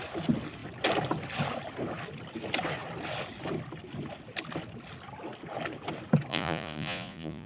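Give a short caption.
Small boat drifting on open sea: water sloshing and slapping against the hull in uneven swells, with wind on the microphone and scattered short knocks.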